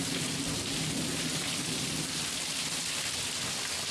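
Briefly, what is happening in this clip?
Heavy rain pouring down steadily.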